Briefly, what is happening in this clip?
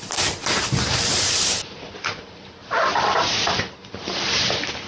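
Clear plastic binder pocket pages rustling and crinkling as they are handled and turned, with a few sharp clicks and taps.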